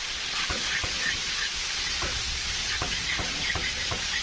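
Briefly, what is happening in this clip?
Open wood fire crackling and hissing, with many small sharp pops scattered throughout.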